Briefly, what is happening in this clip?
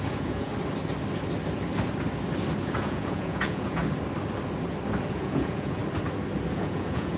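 Indesit condenser tumble dryer running: a steady drum rumble and motor hum, with scattered light clicks from the tumbling load.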